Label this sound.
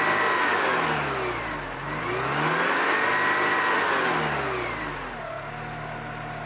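car engine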